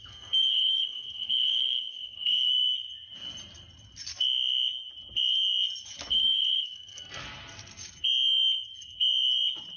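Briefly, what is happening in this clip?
Wheelock fire alarm horns sounding the temporal-3 evacuation signal: three short, high-pitched beeps.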